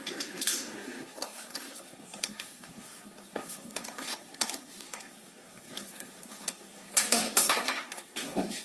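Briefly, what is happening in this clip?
Steel hand tools and loose engine parts clinking and clanking against each other on a stripped-down Tata Ace Mega engine: irregular metallic taps.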